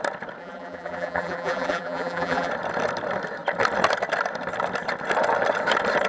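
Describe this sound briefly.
Mountain bike rolling fast down a dirt and gravel trail: steady tyre and rattle noise with frequent sharp knocks as the bike hits bumps and stones.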